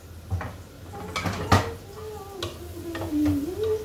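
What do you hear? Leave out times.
Irregular clatter of cookware: a wooden spatula knocking and scraping in frying pans.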